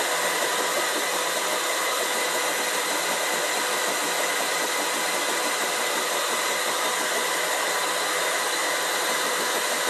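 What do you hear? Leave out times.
LPKF Protomat S62 PCB milling machine milling a copper-clad board: a high-speed spindle and dust extraction running steadily, an even hiss with several steady whining tones.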